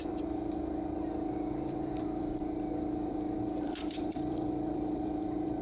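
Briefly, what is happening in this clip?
Kitchen knife slicing raw potato into fry strips against the hand.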